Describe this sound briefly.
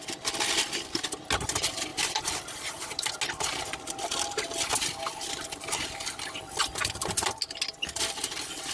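Irregular scraping, tapping and tearing sounds of hand work on plasterboard, in short scattered bursts with a few sharper knocks.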